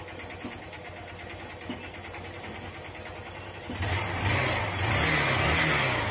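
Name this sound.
motorcycle engine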